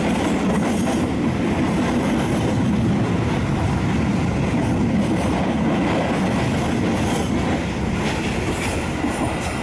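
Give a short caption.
Kereta Api passenger train running on the rails, heard from inside a carriage: a steady, loud low rumble of wheels and car body, with a few faint knocks.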